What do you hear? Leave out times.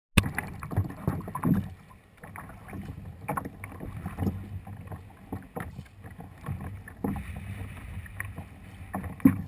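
Choppy water slapping against a plastic Hobie kayak hull, with wind buffeting the microphone and frequent irregular knocks.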